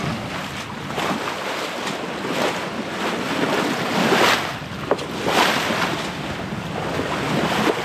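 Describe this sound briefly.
Water rushing and splashing along the hull of a Pearson 35 sailboat moving under sail, with wind buffeting the microphone.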